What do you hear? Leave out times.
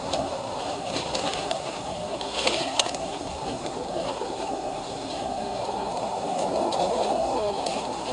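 Close handling of a plastic bucket and nest sticks.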